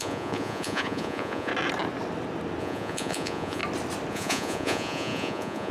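Scattered light metallic clicks and creaks from a torque wrench and socket being pulled slowly against the harmonic balancer bolt as it is torqued down to 240 ft-lb, over a steady low hiss.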